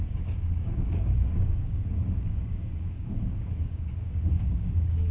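Steady low rumble of a moving passenger train heard from inside the carriage, with a few faint knocks.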